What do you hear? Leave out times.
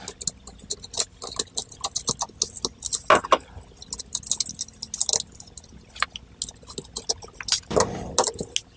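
Small metal tools, a screwdriver and needle-nose pliers, clicking and tapping on the terminal screw and nut of a battery pack's fuse link. Many quick, irregular clicks.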